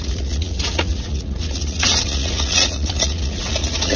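Crinkling and rustling of food packaging being handled, with a light click about a second in and short rustles about two and nearly three seconds in.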